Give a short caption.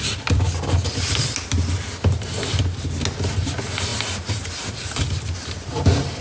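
A sheet of paper being folded and creased by hand on a tabletop: irregular rustling and rubbing as fingers press and slide along the folds, with a few sharp paper crackles.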